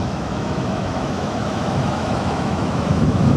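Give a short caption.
Electric low-floor tram rolling past slowly on the tight curve of a turning loop.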